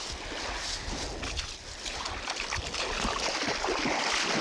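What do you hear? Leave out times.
Shallow Dead Sea water lapping and sloshing close to the microphone, with small irregular splashes and some wind noise.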